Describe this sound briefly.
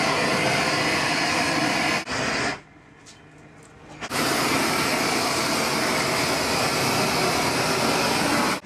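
Gas torch hissing in several loud, steady stretches while a bronze sculpture is heated for patination. Between them come quieter spells of crackling and clicking.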